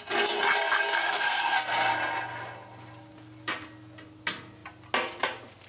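Metal clatter from a steel barrel smoker: the lid set down with a ringing clang, then a long rustle and scrape as plastic-wrapped parts are pulled out of the hollow drum, followed by a few sharp knocks near the end.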